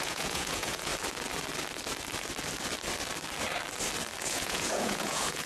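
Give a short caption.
Steady rain falling on hard surfaces.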